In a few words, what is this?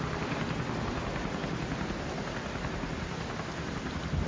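rain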